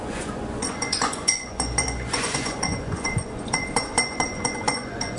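Metal bar spoon clinking repeatedly against a glass mixing glass as the cocktail is stirred, starting about half a second in, with several light ringing clinks a second.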